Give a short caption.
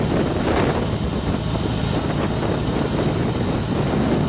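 Harley-Davidson Night Train's air-cooled V-twin, bored out to 103 cubic inches with a Screamin' Eagle Stage II big bore kit, running steadily under way.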